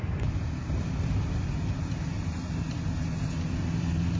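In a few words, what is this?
car interior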